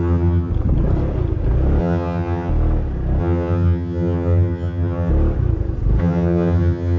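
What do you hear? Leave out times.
A 50cc petrol scooter engine running and revving up and down as it rides over rough offroad ground.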